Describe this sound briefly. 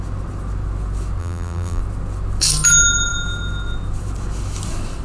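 Trading-card pack wrappers crinkling and tearing, with cards handled in short bursts of rustling.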